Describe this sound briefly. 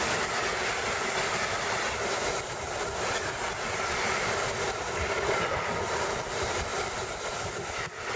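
Long freight train of bulk hopper wagons behind an electric locomotive passing close by, opening on the last of a horn blast.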